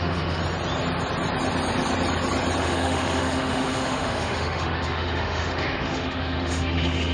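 Car engine idling, a steady low hum.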